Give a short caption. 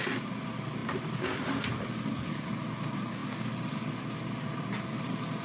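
Sausage and onions sizzling in a skillet.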